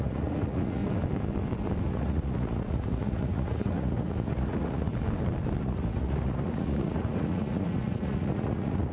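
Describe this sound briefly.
Multirotor drone's propellers running with a steady hum.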